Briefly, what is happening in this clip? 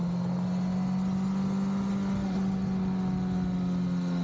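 Motorcycle engine running at cruising speed, its note rising and falling slowly with the throttle through the bends.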